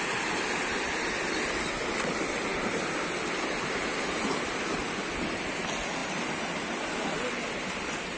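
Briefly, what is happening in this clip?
Sea surf washing in over and around shore rocks.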